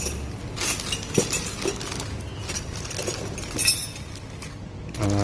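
Plastic packaging rustling and crinkling in several bursts as a hand rummages in a cardboard box, with light metallic clinks as a stainless steel espresso filter basket is taken out.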